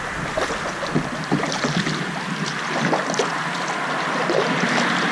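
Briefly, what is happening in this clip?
Canoe paddle working calm river water: scattered small splashes and drips from the strokes.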